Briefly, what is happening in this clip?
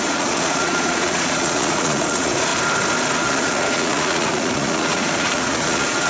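Coast Guard rescue helicopter running on the pad: a steady, unbroken engine and rotor noise with a thin steady whine above it.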